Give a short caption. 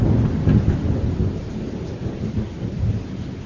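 Thunderstorm.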